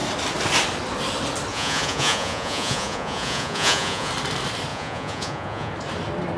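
Rubbing and scraping noises over a steady hiss, a soft stroke every second or so, until the sound cuts off abruptly at the end.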